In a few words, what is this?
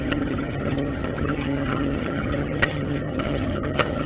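skis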